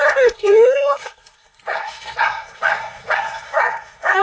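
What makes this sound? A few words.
dog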